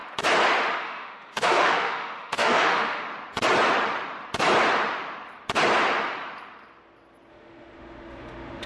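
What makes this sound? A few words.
pistol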